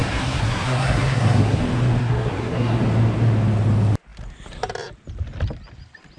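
Bass boat running under outboard power: a steady low engine hum under heavy wind rush on the microphone. It stops abruptly a little over halfway, leaving quiet with a few faint clicks.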